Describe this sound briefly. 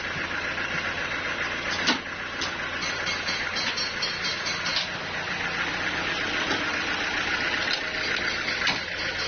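Band sawmill running steadily, its blade cutting through a log of African acacia on the carriage, over a constant low engine hum. A few sharp knocks stand out here and there.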